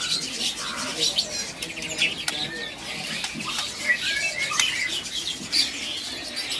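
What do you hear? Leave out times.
Many caged songbirds chirping and calling at once, short overlapping chirps and warbles with no single bird leading, over a busy background of small clicks and rattles.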